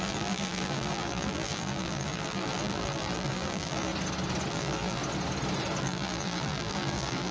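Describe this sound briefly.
Concrete mixer running: its small stationary engine runs at a steady speed while the drum turns.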